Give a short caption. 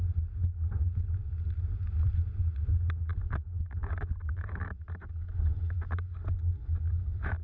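Wind buffeting a rig-mounted action camera's microphone in a deep, steady rumble as a windsurf board planes over choppy water, with irregular splashes and spray slapping against the board and camera.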